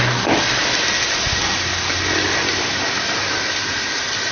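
Pancake batter sizzling in frying pans, a steady soft hiss, with one small click about half a second in.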